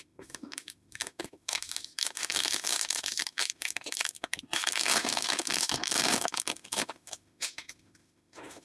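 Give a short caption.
A foil trading-card pack wrapper being torn open and crinkled by hand. A few soft handling clicks come first.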